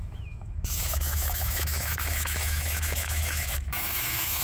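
Trigger spray bottle of diluted dish-soap water spraying onto a carbon-fibre foil wing: a hissing spray from about a second in, a brief break, then a second short spray near the end.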